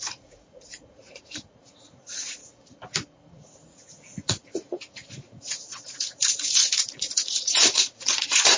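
Trading cards being handled and flipped through, with scattered light flicks and taps. From about five and a half seconds in comes a denser crinkling rustle as a card pack's wrapper is torn open.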